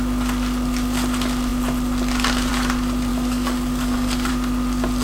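A steady low hum on one pitch, with faint rustling and small ticks from hands working shock cord into nylon webbing, and one small click about two and a half seconds in.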